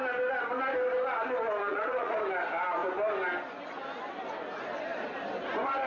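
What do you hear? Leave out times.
A man's voice announcing over a horn loudspeaker, with crowd chatter underneath.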